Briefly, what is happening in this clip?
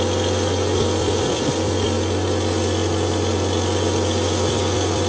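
1987 Wood-Mizer LT40 portable bandsaw mill running steadily, its engine and band blade sawing lengthwise through a maple log.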